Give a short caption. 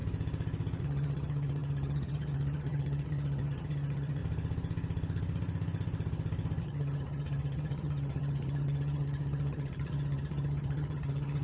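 A motor engine running steadily at one even speed, loud, with a constant low hum and no change in pitch.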